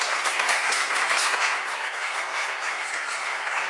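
A small seated audience applauding, many hands clapping together steadily, easing off slightly toward the end.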